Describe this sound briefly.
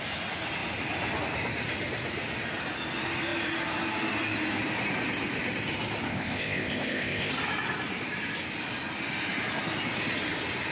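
Freight locomotive's air horn sounding a chord in several blasts as it approaches.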